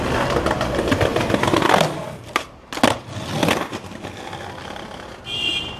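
Skateboard wheels rolling on pavement, then a loud clack as the board hits a stone ledge, grinding along it, and a second loud clack about a second later on coming off, followed by wheels rolling away.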